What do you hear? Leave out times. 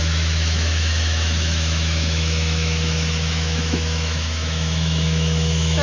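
Milking-parlour pump machinery running with a loud, steady low hum that does not change.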